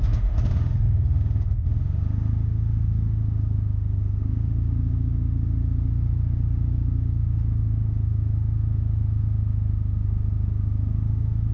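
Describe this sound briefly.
Aeronca C3's two-cylinder engine running at taxi power with the propeller turning, heard from the cockpit, its exhaust valves freshly cleaned and lapped.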